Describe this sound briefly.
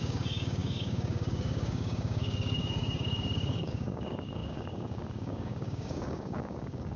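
Motorbike engine running underway.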